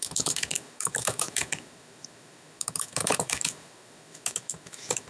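Typing on a computer keyboard: three quick runs of keystrokes with short pauses between them.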